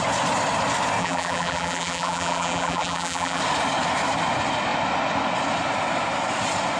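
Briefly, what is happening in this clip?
Steam-hauled passenger train, led by Bulleid Battle of Britain class Pacific 34067 Tangmere, running past at speed with a steady rush of wheel and coach noise.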